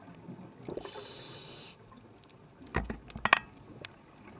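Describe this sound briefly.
A scuba diver breathing underwater, heard through the camera housing: the hiss of the regulator on each inhale alternating with a rush of exhaled bubbles, about three breaths in all.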